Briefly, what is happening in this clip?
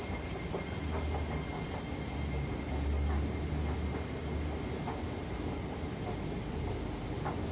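Central–Mid-Levels escalator running.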